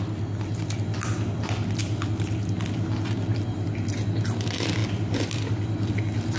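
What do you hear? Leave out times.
Close-up chewing and crunching of papaya salad with crispy pork cracklings and raw vegetables, in irregular crackles with a few louder crunches, over a steady low hum.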